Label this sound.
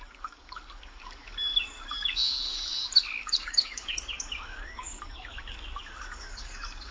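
bird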